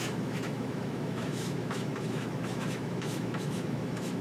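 Chalk writing on a blackboard: a run of short, scratchy strokes and taps at an irregular pace, over a steady low background hum.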